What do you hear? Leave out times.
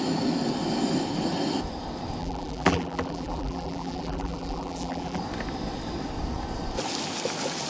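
Steak sizzling in a frying pan on a camp stove, a steady crackling hiss, with a few sharp clicks along the way. It comes in several spliced takes, so the level jumps abruptly a few times.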